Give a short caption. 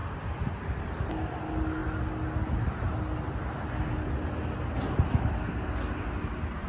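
Low, steady rumble of a train running by.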